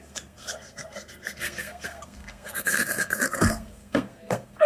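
Two men wheezing with near-silent, breathless laughter: breathy gasps and stifled squeaks that get louder about three seconds in, with two sharp bursts shortly after.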